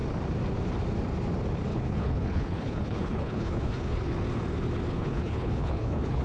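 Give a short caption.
Gasoline go-kart engine running at speed on the track, its pitch rising and falling a little with throttle through the corners, under a steady loud rush of noise.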